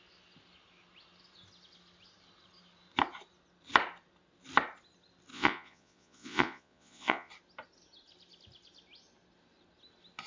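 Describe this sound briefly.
Kitchen knives cutting red onion and carrot on wooden cutting boards.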